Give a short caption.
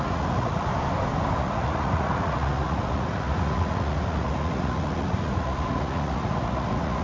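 Steady low engine rumble with a faint high whine, holding an even level throughout.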